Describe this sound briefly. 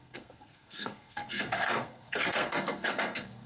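Metal clinking, knocking and scraping as an exhaust manifold with its catalytic converter is handled and worked onto the cylinder head studs.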